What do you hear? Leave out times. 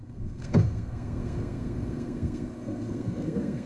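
Hands working a ribbed engine drive belt onto its pulleys: rubbing, scraping and handling noise.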